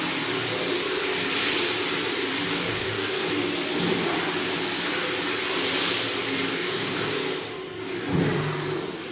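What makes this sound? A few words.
machine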